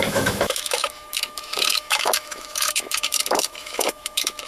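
Irregular small clicks and ticks of a screwdriver working the screws out of the plastic base of a Commodore 1571 disk drive.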